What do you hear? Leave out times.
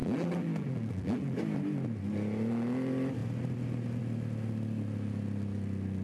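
Triumph Rocket 3 GT's three-cylinder engine through a Vandemon titanium exhaust, heard from the rider's seat.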